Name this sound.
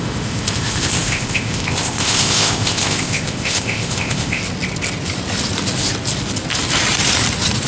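bamboo rustling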